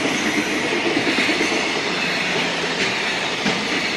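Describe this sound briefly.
Electric freight train of container wagons passing close by.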